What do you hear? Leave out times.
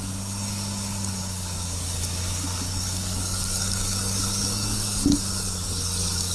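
Off-road 4x4's engine running steadily at low revs while the vehicle works over a muddy slope.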